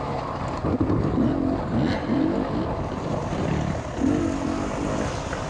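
Off-road motorcycle engine revving up and down as the throttle is opened and closed again and again, its pitch rising and falling every second or so.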